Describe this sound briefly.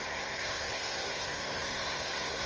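Handheld power saw cutting through 2-inch square steel tubing.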